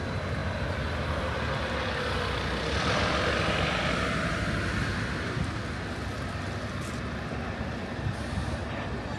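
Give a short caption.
City street traffic: double-decker buses and cars running past in a steady wash of engine and tyre noise.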